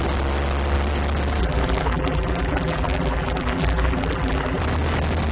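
Exhaust note of a Kawasaki Ninja 250/300 parallel-twin engine through a loud aftermarket Yoshimura carbon slip-on silencer, heard right beside the muffler as the bike rides along. Steady and loud throughout.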